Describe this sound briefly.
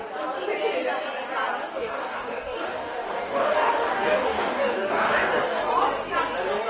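Only speech: people talking, with the chatter of other voices mixed in.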